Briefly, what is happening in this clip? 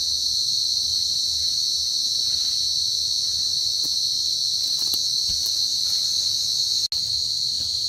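Steady chorus of insects, a continuous high-pitched trill.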